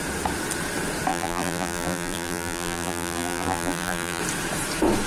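A lump of charcoal heating in a gas burner's flame, crackling with small scattered pops over the burner's steady hiss, as it starts to catch. A louder, duller knock comes near the end.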